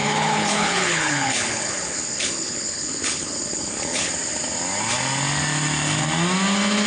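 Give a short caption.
A small engine revving up and dropping back.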